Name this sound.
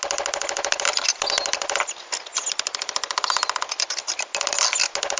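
forge blower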